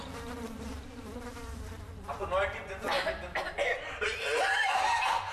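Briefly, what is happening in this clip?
A fly-like buzzing.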